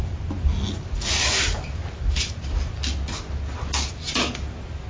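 Poly burlap deco mesh being handled as ruffles are made and zip-tied onto a wreath board: a longer rustling rub about a second in, then a few short scratchy strokes.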